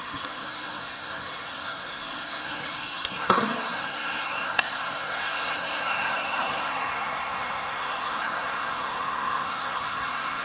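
Electric heat gun blowing steadily, a hiss with a faint whine in it that grows a little louder after a sharp clunk about three and a half seconds in.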